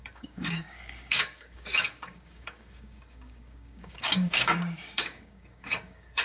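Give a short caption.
Steel wrench and stud extractor clinking together as the wrench is fitted onto the tool: a string of separate sharp metal clinks.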